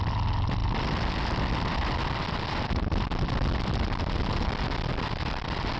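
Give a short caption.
Motorcycle running along a winding road, its engine a low drone under a loud rush of wind and road noise.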